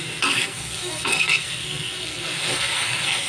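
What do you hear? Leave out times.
Stir-fry sizzling in a metal wok as a spatula tosses bean sprouts, mushrooms and prawns, scraping and clinking against the pan in irregular knocks.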